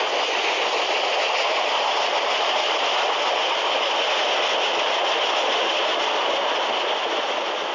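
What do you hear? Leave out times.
Model train passing close by.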